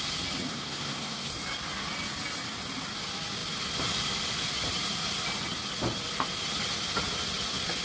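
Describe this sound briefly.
Steady hissing noise of sawmill machinery running, with a few faint ticks and one short knock.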